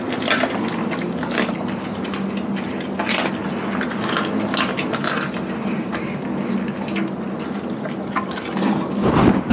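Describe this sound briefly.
Doberman chewing and tearing at a whole raw chicken: wet, slurping mouth sounds broken by many sharp cracks and clicks of bone and teeth.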